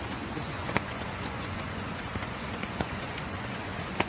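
Steady wash of rushing water from the monsoon river and wet bank, with three sharp clicks about one, three and four seconds in, the last the loudest.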